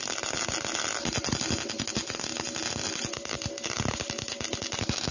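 MIG welder arc crackling steadily as nuts are welded onto steel, a dense sputter of close-packed crackles.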